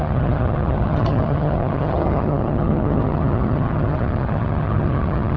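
Steady rumble of road traffic crossing the bridge overhead, heard from underneath the deck, with a brief swell about one and a half seconds in.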